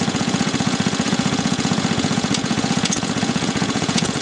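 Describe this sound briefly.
Kubota Auto Engine BZGR-type gasoline stationary engine running with a fast, even firing beat.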